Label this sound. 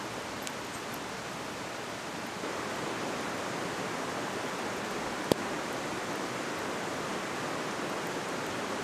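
creek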